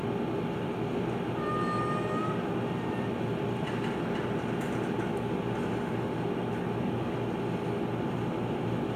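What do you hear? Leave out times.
Steady low hum and hiss.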